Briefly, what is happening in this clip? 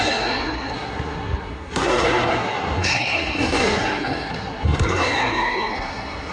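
Squash rally: the ball hits rackets and the walls in a string of sharp knocks.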